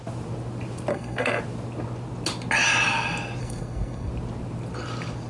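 Wet sucking and mouth sounds from a person biting into a lime wedge, with a sharp click about two and a half seconds in and a louder burst of about half a second just after it.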